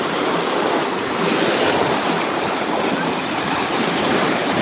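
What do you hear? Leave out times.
Small sea waves breaking and washing in shallow surf close to the microphone, a steady churning rush that swells slightly now and then.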